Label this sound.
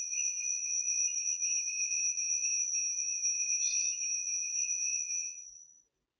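altar bells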